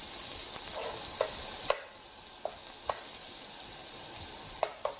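Julienned onions sizzling in olive oil in a nonstick frying pan as they begin to fry for a soffritto, stirred with a spoon that knocks against the pan several times. The sizzle drops a little about one and a half seconds in.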